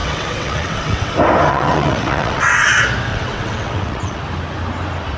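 A crow caws once, a single harsh call a little under three seconds in, preceded about a second earlier by a softer, noisier sound.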